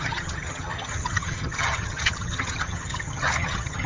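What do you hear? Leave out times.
Wind buffeting the microphone over water lapping and sloshing against the hull of a wooden outrigger boat, with scattered small knocks and splashes.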